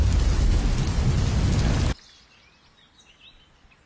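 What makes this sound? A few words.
thunderstorm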